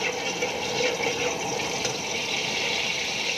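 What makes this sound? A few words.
frying oil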